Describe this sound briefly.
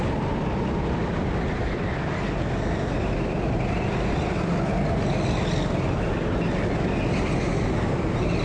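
6.5 hp Dino rental-kart engine running flat out, its pitch climbing and falling as the kart speeds up and slows through the corners.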